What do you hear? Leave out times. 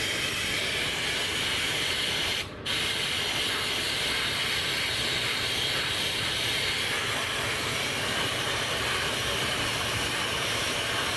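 Steady hiss of a pressurised spray washing down an engine bay.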